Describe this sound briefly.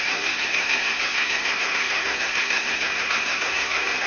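Starter motor cranking a Kia Sorento 2.5 D4CB diesel with the injector connectors unplugged, so the engine turns over without firing while oil pressure builds.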